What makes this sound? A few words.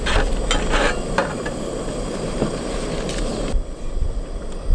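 wind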